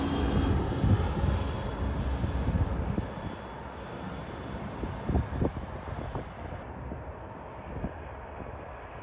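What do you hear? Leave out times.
Cessna Citation CJ2+ business jet with two Williams FJ44 turbofan engines, passing low overhead on final approach.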